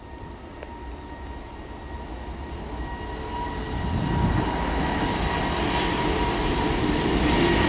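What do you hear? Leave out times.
Airbus A350-900 jet airliner's Rolls-Royce Trent XWB turbofans at takeoff power as it rolls past down the runway and climbs away.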